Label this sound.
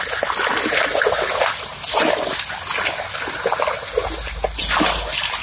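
water splashing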